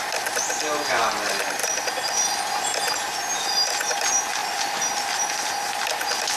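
Paintbrush strokes over a thin paper napkin glued onto a journal page: a run of soft scrapes and small clicks over a faint steady whine.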